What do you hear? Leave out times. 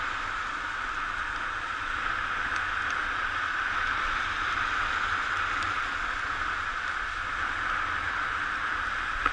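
Steady rush of wind and bicycle tyres on wet pavement while riding in the rain, picked up by a bike-mounted camera.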